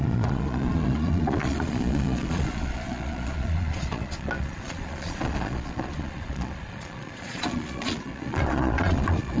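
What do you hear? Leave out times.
Rear-loading garbage truck's engine running.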